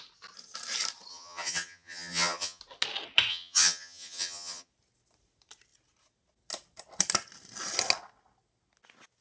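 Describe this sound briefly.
Fingerboard clattering on a hard tabletop and small ramp: an irregular run of sharp clicks, clacks and short rolling scrapes from the deck and its little wheels as tricks are popped and landed.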